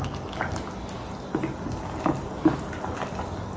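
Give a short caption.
Sotanghon noodles being stirred in a pot of cooking liquid: wet stirring and bubbling with scattered light clicks of the utensil against the pot.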